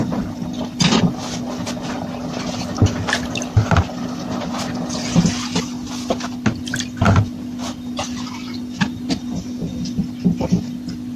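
Kitchen clatter: a metal spoon knocking and clinking against a cooking pot on the stove as the pot is stirred, scattered irregular knocks over a steady low hum.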